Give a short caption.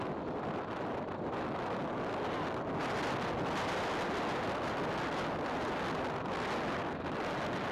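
Wind rushing over the microphone of a handheld camera on a moving motor scooter.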